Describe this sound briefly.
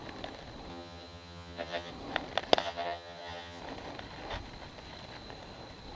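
Handling noise while a freshly caught bass is held in the hand.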